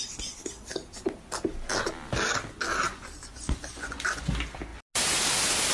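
A man laughing hard in short, irregular, breathless bursts. About five seconds in, the laughter cuts off and a steady static hiss takes over.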